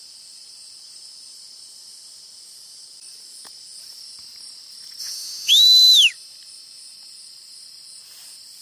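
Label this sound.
whistle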